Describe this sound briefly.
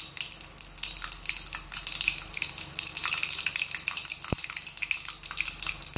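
Mustard seeds spluttering in hot oil in a small stainless-steel pot, a dense run of irregular sharp pops and crackles.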